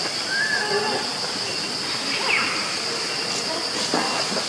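Steady high-pitched insect drone, with a few short chirps scattered through it, one falling in pitch.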